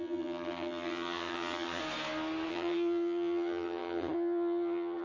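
Inline-four sport bike engine screaming at high revs, the classic high-pitched inline-four sound. Its pitch climbs steadily, with a brief dip about four seconds in before it climbs again.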